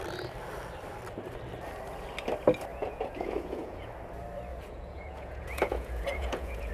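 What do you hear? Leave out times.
A few sharp clinks and knocks of a metal baking tray and utensils being handled over a quiet outdoor background.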